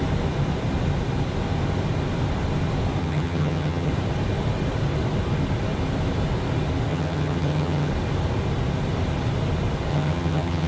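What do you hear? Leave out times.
Airliner cockpit noise in flight on approach with flaps set: a steady deep rumble of airflow and engines with a fainter hiss above, unchanging throughout.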